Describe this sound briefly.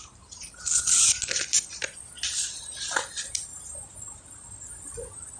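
Pepper plant leaves rustling and crackling as they brush against the phone moving through the foliage.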